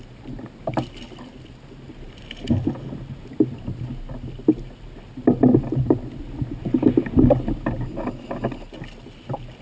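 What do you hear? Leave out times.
Sea water slapping and lapping against the hull of a fishing kayak.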